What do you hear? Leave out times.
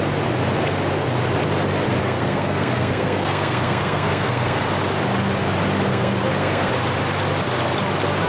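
Ocean surf breaking and washing up the shore, a steady loud rush, with a steady low rumble beneath.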